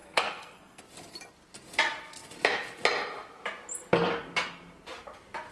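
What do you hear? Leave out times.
Hammer blows on a heated metal rod clamped in a bench vise, bending it to shape while hand forging a door handle.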